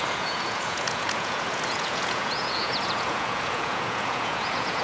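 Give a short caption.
Steady, even rushing of the fast-flowing Aare river.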